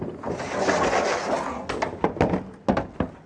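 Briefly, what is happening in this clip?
Hard-shell Odyssey road cases being handled and restacked.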